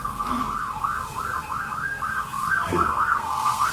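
Emergency-vehicle siren in a quick yelp, its pitch swinging up and down about three times a second.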